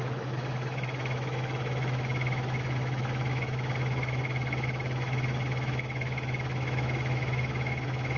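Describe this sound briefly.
A click.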